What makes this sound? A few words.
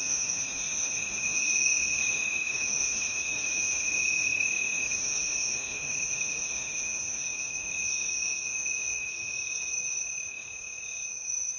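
crickets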